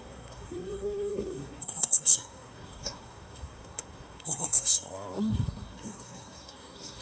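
Garden birds calling: two quick runs of high chirps, and about half a second in one long, low, steady hooting note held for just under a second.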